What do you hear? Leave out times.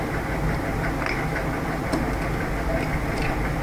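A steady mechanical hum with a fine, rapid texture, and a few faint plastic clicks scattered through it as a mobile phone's back cover and battery are handled and taken out.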